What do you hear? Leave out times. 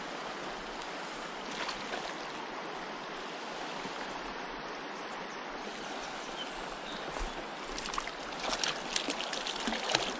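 Steady rushing of a shallow, rocky mountain stream's current.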